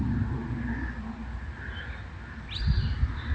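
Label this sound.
birds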